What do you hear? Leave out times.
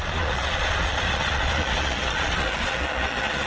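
Diesel engine of heavy earthmoving machinery running steadily.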